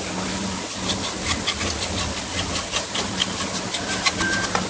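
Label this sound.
brush on wood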